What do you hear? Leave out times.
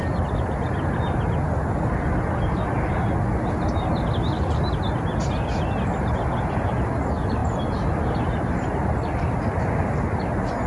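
Outdoor ambience: a steady low rumble with faint scattered bird chirps.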